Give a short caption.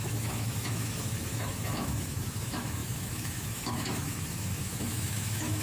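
Chicken drumsticks sizzling on a hot grill, a steady hiss, with a few sharp clicks of metal tongs against the meat and grate as the pieces are turned.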